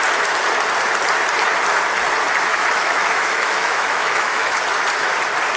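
A large audience applauding, a dense, steady clapping that holds at an even level throughout.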